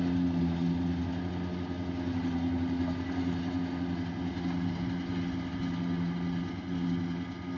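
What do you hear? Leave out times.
Heavy tractor diesel engines and a trailed forage harvester at work, a loud steady hum with strong low tones.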